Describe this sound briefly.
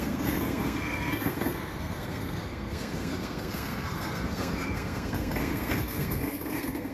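Double-stack container cars rolling slowly past on yard tracks as they are shoved into a holding track, making a steady rumble of steel wheels on rail, with a few faint clicks and two brief faint wheel squeals.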